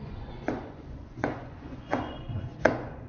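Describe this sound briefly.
Chef's knife slicing a cucumber into rounds on a plastic cutting board.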